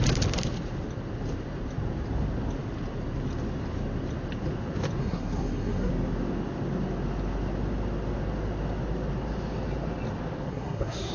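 Steady low road and engine rumble inside a moving car's cabin, with a short burst of noise about half a second in.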